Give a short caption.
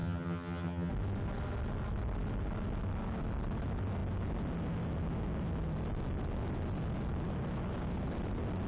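3DR multirotor drone's electric motors and propellers running loudly, heard through the camera's microphone on board, a dense rushing noise with a low hum that drifts slightly in pitch.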